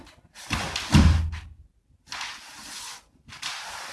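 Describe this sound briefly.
Barefoot karate kata movement on a wooden floor: the gi swishing in repeated bursts, and bare feet thudding and stepping on the boards.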